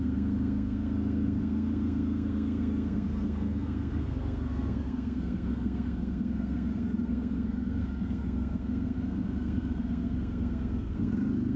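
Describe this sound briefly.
ATV engine running continuously while riding.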